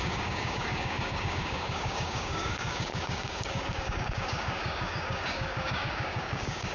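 Motorcycle engine idling with a steady, rapid low putter of about six beats a second.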